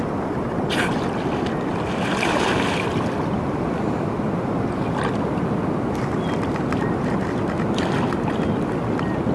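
A sea lion splashing in shallow water at the water's edge, a few short splashes with the biggest about two and a half seconds in, over steady lapping of small waves.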